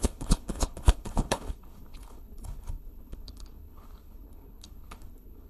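Tarot cards being shuffled by hand: a fast run of card clicks and flicks for about two seconds, then a few scattered taps as the cards are handled and one is drawn.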